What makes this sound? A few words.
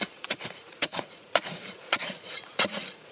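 digging tool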